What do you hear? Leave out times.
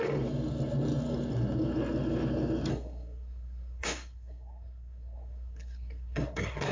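Homemade bench drill press, driven by a washing-machine motor through a belt, running steadily while an 18 mm spade bit bores into a thick block of wood.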